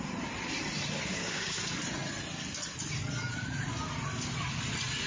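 Street traffic rumbling steadily, growing stronger about three seconds in.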